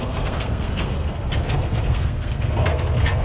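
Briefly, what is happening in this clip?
Motorbike running across a suspension footbridge's slatted deck, with a steady low rumble and a continuous clatter and rattle of the deck under the wheels.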